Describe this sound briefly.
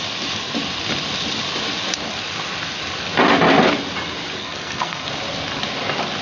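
Vegetables and burger patties sizzling on a barbecue hotplate, with a metal spatula scraping and clattering against the plate several times.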